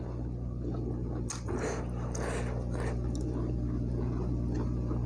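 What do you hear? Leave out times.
Close-miked chewing of fried duck and rice: wet, squishy mouth sounds with a few sharp clicks, over a steady low hum.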